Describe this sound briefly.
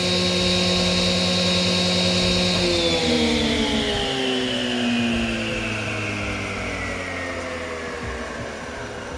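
Table saw running with a steady hum and high whine while a pine board is fed through the blade, the cutting louder in a few short stretches.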